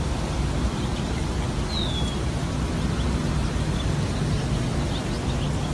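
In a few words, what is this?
bird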